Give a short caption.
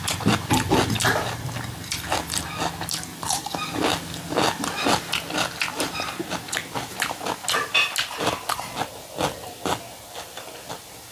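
Crunching bites and chewing of a raw cucumber stick, close to the microphone.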